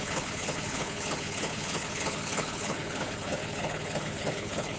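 John Deere 5310 tractor's three-cylinder diesel engine idling steadily at about 850 rpm.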